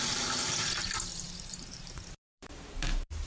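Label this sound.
water tap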